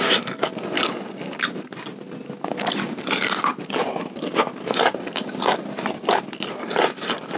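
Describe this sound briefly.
Close-miked eating: chewing with irregular crunches and sharp mouth clicks, from a mouthful of rice and soy-sauce chicken thigh eaten by hand.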